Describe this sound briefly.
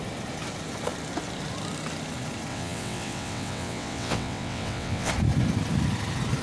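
2005 Toyota Corolla LE's 1.8-litre four-cylinder engine idling steadily.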